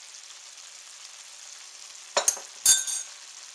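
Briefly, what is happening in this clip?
Onions and mushrooms simmering in broth in a skillet, a steady sizzling hiss.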